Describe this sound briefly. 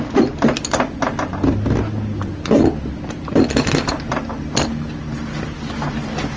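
A run of irregular clicks and knocks, a few of them loud, over a steady low hum.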